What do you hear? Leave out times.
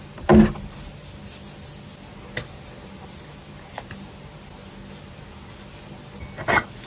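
Small handling sounds at a desk.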